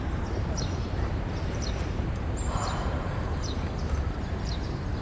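Small birds chirping, repeated short falling chirps about twice a second, over a steady low background rumble.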